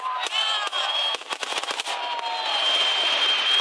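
Aerial fireworks going off in rapid, irregular bangs and crackles, with a crowd shouting and cheering over them. A high, steady whistle sounds near the end.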